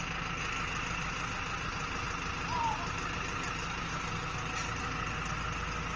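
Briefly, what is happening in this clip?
Forklift engine running steadily while it holds a drum chipper on its forks.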